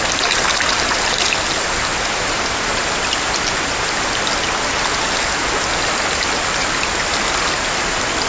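Light rain falling on a pond: a faint steady hiss with scattered drop ticks, and a short flurry of louder drips about half a second in.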